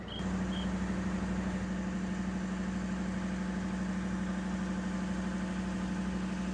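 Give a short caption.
Diesel-electric locomotive (an Indonesian CC 206) running with a steady low hum.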